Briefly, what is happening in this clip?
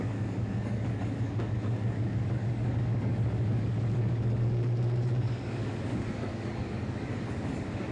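Class 56 locomotive's Ruston Paxman 16-cylinder diesel engine running under power, a loud deep throbbing drone with a high-pitched whine.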